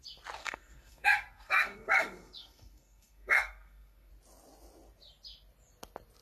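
A dog barking, four sharp barks in quick succession between about a half and three and a half seconds in, with softer yips just before them.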